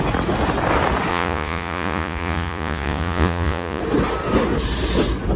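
Open excursion car rolling along the track, a steady rumble with scattered wheel clicks. A brief hiss comes about four and a half seconds in.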